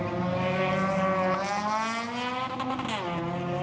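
A drag-racing vehicle's engine at full throttle, its pitch climbing and then dropping sharply about three seconds in as it goes past, over a steadier low engine hum.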